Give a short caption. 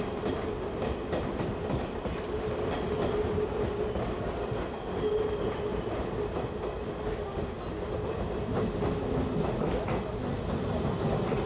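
Electric commuter train running past on the tracks.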